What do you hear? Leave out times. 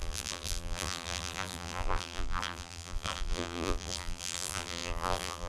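Close-miked crunching and cracking of a large whole prawn's shell as it is bitten and chewed.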